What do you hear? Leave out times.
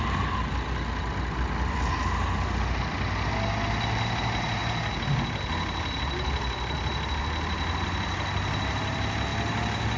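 Steady rush of surf and wind with a tractor engine running underneath.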